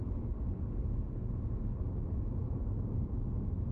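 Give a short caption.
Steady road and engine noise inside a moving car's cabin: a constant low rumble with an even hiss above it.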